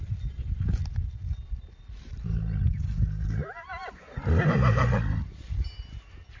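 A horse whinnies once about halfway through: a short wavering call that runs straight into a louder, rougher burst. A low rumble runs underneath.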